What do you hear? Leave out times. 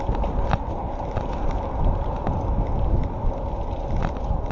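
Bicycle ride: a steady rumble of wind and road noise, with frequent sharp clicks and rattles from the bike as it runs over bumps.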